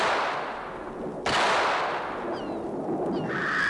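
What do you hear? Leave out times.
Blacksmith's hammer striking on an anvil.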